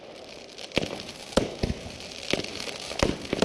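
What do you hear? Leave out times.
Aerial fireworks going off in a rapid, continuous run of sharp bangs.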